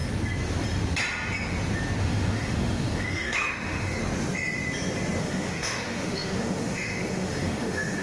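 Steady loud machinery noise in a foundry shop, broken by sharp ringing metallic clanks about every second or two as metal strikes the cast-metal fittings.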